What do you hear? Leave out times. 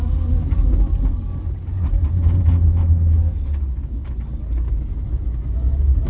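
Vauxhall Viva being driven, heard from inside the cabin.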